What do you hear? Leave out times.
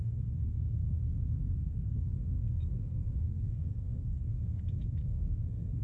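Wind buffeting an action camera's microphone: a steady low rumble, with a few faint sharp clicks over it.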